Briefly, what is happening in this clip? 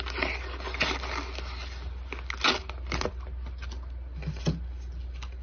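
Wrapping on a small package crinkling and tearing as it is pulled open by hand. There are irregular sharp rips among softer rustling.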